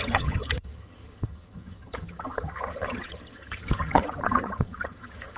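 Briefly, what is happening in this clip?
Paddling a canoe: soft water swishes of paddle strokes and a few sharp light knocks against the hull. Behind them an insect chirps in a steady pulsing rhythm.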